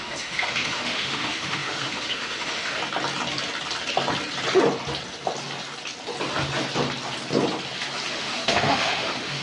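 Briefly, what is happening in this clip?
Water running from a tap into a plastic basin of wet laundry, a steady splashing hiss. Over it come irregular sloshes and splashes as the soapy clothes are kneaded and trodden underfoot.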